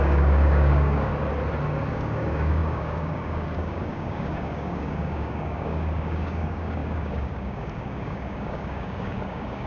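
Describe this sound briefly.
Traffic on a snow-covered city street.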